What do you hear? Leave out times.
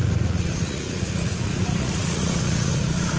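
A motor vehicle's engine rumbling as it passes nearby.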